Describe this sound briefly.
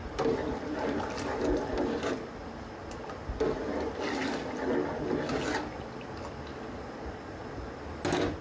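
Metal spoon stirring milk in an aluminium saucepan.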